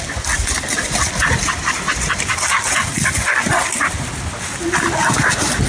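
Herding dog panting quickly and softly, about four breaths a second, while it works the sheep.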